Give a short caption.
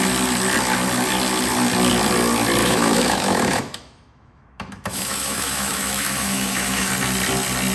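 Cordless power tool with a socket running 10 mm nuts down onto the shifter plate.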